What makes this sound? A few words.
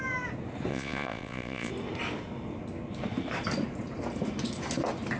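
cat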